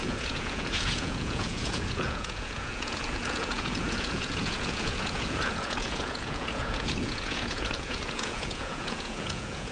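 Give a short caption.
Mountain bike descending a dirt trail at speed: wind buffeting the bike-mounted action camera's microphone over tyre rumble, with frequent clattering knocks of the bike's chain and frame over roots and rocks.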